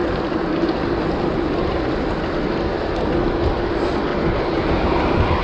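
Wind rushing over an action-camera microphone and bicycle tyres running on tarmac while riding a gravel bike, with a steady hum under the rumble.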